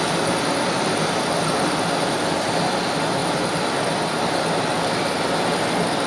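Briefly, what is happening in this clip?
Model train running along the track, heard from a camera riding on it: a steady rolling and motor rush that grows slowly louder.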